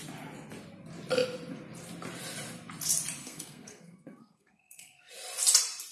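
Chopped hei-yai fruit being mixed by hand with salt and chilli powder on a plate: soft squishing and rubbing, with a few short noisy bursts, the loudest about five and a half seconds in.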